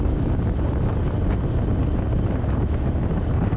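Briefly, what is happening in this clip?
Italika V200 motorcycle riding at road speed: heavy wind buffeting on the microphone over the engine and road noise.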